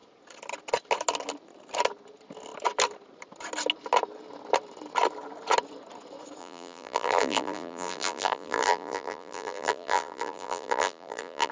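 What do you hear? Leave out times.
A handheld power saw runs up briefly.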